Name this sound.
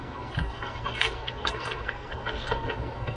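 stirring food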